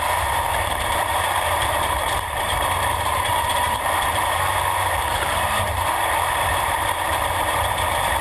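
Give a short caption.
Off-road race vehicle's engine running hard and steady, heard from inside the open roll-caged cab, mixed with the noise of driving over a rough dirt track.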